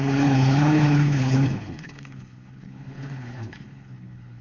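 Suzuki Samurai engine revving hard under load in low-range first gear as the 4x4 climbs out of a rut, its pitch wavering with the throttle. Near two seconds in it eases off to a lower, steadier running note that then fades.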